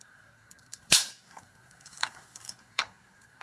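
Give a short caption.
Scattered sharp metallic clicks and knocks as a steel cable seal and its lock body are handled at a metal door hasp, with a cutting tool knocking against them.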